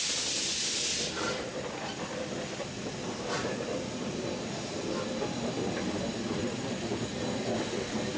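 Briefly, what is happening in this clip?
LMS Stanier Class 5 4-6-0 'Black 5' steam locomotive.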